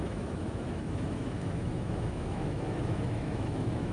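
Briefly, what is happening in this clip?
Oyster-omelette starch batter frying in hot oil on a wide black pan.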